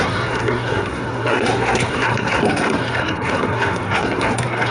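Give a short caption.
Small metallic clicks and scraping as a two-jaw puller's forcing screw is turned by hand and tightened against a Honda HRC216 mower's blade clutch, to pull the stuck blade holder off the crankshaft.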